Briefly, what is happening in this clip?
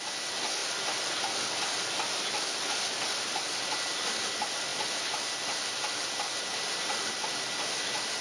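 VanDam 570 printing machine running in production.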